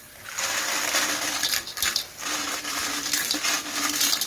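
Many small sea snail shells (siput mata merah) clattering and scraping against an aluminium basin as it is tipped and shaken, a dense rattle of small clicks that starts about half a second in.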